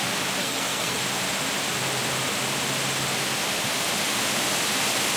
wind through aspens leafy1
recorded with Sony PCM-D50, Tascam DAP1 DAT with AT835 stereo mic, or Zoom H2